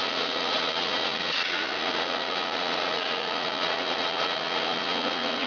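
Steady whirring hum of factory machines, with one sharp click about a second in as the metal foil-roll shaft and its spring-loaded retaining disc are handled.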